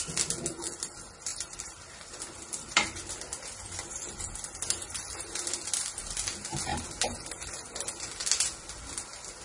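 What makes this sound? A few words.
frying food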